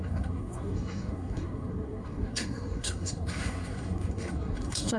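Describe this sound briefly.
Close-miked eating: a person biting and chewing tandoori chicken pulled apart by hand, heard as scattered sharp clicks and mouth sounds over a steady low hum.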